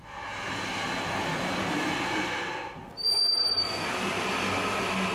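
Vertical sliding chalkboard panels rolling in their frame as they are pushed up. The sound comes in two long pushes of about three and two seconds, and a brief high squeal comes at the start of the second, about three seconds in.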